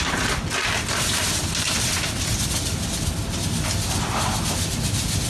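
Plastic bag of dry seafood-boil seasoning crinkling as it is tipped and shaken, with the soft hiss of the seasoning pouring into the pot; crackly in the first second, then a quieter hiss that fades out.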